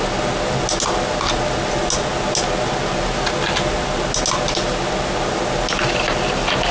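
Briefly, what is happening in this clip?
Computer keyboard keys and mouse buttons clicking, scattered irregular single clicks as Blender shortcuts are pressed, over a steady low electrical hum.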